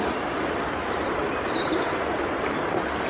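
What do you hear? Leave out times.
Small birds chirping repeatedly over a steady rush of river water.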